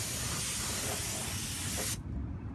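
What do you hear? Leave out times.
Compressed-air spray gun hissing as it sprays mirror-chrome paint.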